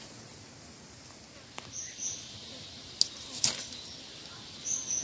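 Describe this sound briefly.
A few short, high bird chirps, one sliding down in pitch, over a steady high hiss.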